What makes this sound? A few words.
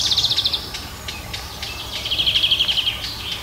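bird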